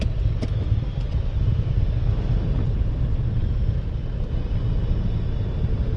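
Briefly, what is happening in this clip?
Cabin noise of a single-engine high-wing light aircraft rolling out on the runway after touchdown: a steady low rumble of the piston engine and propeller near idle with rushing air.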